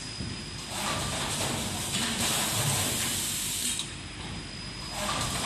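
Semi-automatic rigid box folding machine running in its work cycle. A loud hissing rush comes and goes about every four seconds, each time cutting off with a click, over a steady mechanical clatter with low thumps.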